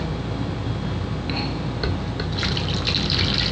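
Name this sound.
dripping liquid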